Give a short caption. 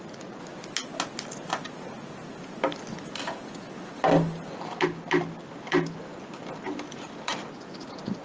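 Small hand-handling noises: scattered clicks, taps and light knocks of plastic and metal shower-head parts being handled and fitted together.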